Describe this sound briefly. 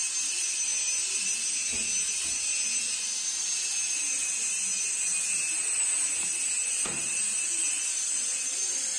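Vapor blasting cabinet running: a steady, loud hiss of the blast gun spraying air and water-slurry onto a BSA engine cover, with a few knocks.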